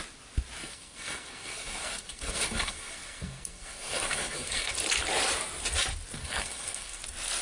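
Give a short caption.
Plastic shrink-wrap crinkling loudly and continuously as hands grip and rub two large foam car-cleaning sponges.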